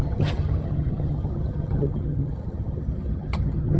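Steady low hum and wash of a small outboard boat on open water, with two brief clicks. A low rumble, like wind on the microphone, swells near the end.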